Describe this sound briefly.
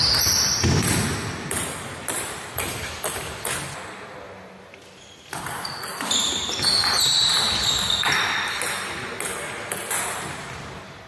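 Table tennis rallies: the celluloid ball clicking off rubber paddles and the table in quick back-and-forth strokes, echoing in a large hall. The rallies come in several runs separated by short pauses, with a few short high squeaks among the hits.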